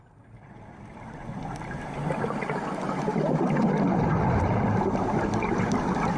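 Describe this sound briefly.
Scuba diver's regulator breathing heard underwater through a camera housing: a long gurgle of exhaled bubbles.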